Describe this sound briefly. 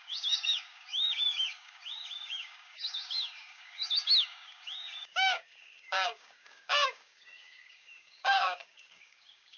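Ducklings peeping: many quick, high-pitched, arching peeps overlapping one another.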